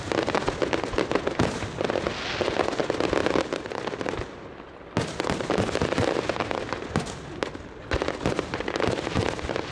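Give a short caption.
Aerial fireworks display.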